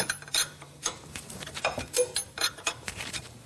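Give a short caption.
Wrench clinking and clicking against the nut of an injector-cup sleeve puller as it is turned to pull the brass injector sleeve out of a 7.3 Powerstroke diesel cylinder head.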